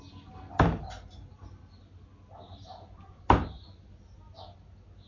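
Two darts striking a Winmau bristle dartboard, about two and a half seconds apart, each a sharp thud.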